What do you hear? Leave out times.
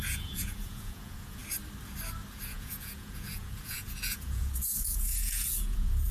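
Felt-tip marker writing on paper.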